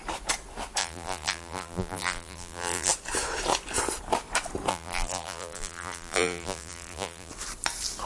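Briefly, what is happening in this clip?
Close-miked eating of instant noodles.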